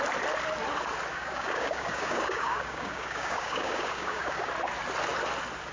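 Sea water sloshing and splashing against the side of a small wooden outrigger boat as a person slides off it into the water and swims.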